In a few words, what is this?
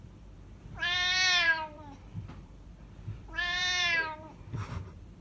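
cat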